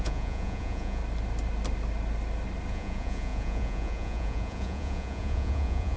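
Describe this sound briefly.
Car cabin noise while driving.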